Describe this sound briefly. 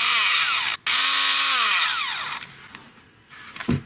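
Polaris 750 W hand blender motor, with no attachment fitted, run at high speed in two short goes.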